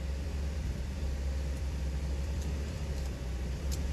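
Steady low rumble of a vehicle's engine and road noise heard from inside the cab while driving, with a faint steady hum above it.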